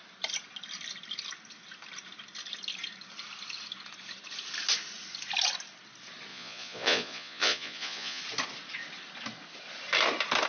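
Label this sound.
water tap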